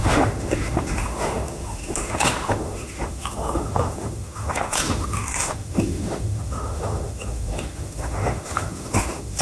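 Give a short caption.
Close-miked chewing of crisp deep-fried puri dipped in potato curry, with frequent small crunches and crackles.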